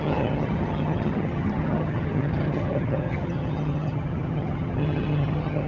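Steady background din of road traffic, a continuous low hum, with brief faint voices of people nearby.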